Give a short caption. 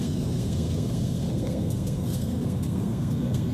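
Jet airliner's engines and rolling noise heard from inside the cabin, a loud, steady low rumble as the plane moves along the runway.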